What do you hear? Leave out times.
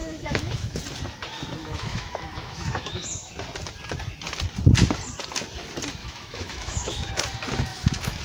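Footsteps on a wooden plank boardwalk, an irregular series of hollow knocks and thumps.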